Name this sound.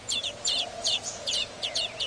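nestling birds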